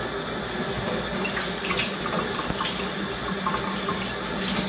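Kitchen tap running steadily into the sink, with a few faint clinks of handling.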